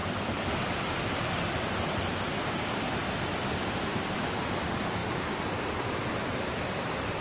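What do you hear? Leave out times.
Forest stream babbling and rushing over rocks and small cascades, a steady wash of water.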